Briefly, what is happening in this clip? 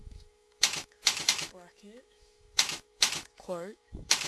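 Computer keyboard being typed on: irregular clusters of quick key clicks with short pauses between words.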